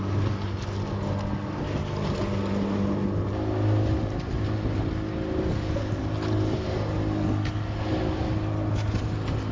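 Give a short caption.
Fishing boat's engine running steadily.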